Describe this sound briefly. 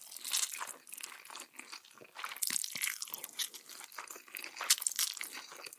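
Close-miked bites and chewing of crunchy food: many crisp crackles with frequent louder crunches.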